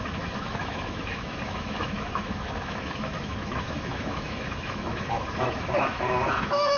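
Waterfowl calling: softer calls build up about five and a half seconds in, then a quick run of loud, short calls follows, about two a second.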